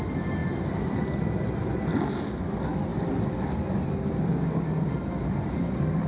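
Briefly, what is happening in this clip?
A pack of BriSCA F1 stock cars' V8 engines running continuously as the cars lap the track, the engine note rising and falling in pitch.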